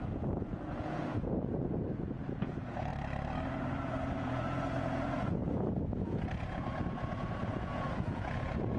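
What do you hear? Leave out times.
CLAAS Talos 240 tractor's diesel engine running under load while its front blade pushes soil, with a higher steady tone that comes and goes several times.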